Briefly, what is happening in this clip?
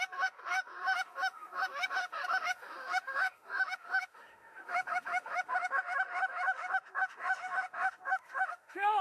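A flock of geese honking overhead.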